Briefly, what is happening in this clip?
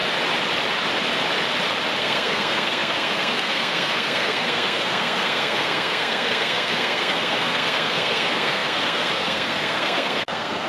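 Fast mountain stream rushing over rocks in white-water riffles.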